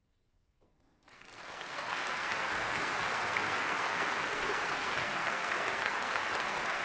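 A quiet pause of about a second and a half, then a concert audience breaks into applause, building within a second to steady clapping.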